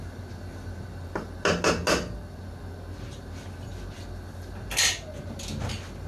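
Cookware and utensils handled at the stove: three quick sharp clicks about one and a half seconds in, then a longer clattering knock with a short ring near the end.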